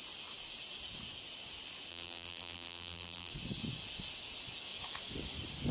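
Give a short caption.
Steady, high-pitched chorus of summer insects, an unbroken hiss.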